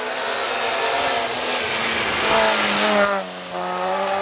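Small Fiat hatchback rally car's engine revving hard under acceleration, its pitch climbing and then dropping suddenly a little over three seconds in before it pulls on again, over a hiss of tyres on the snowy road.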